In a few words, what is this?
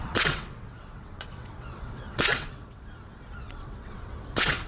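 airsoft pistol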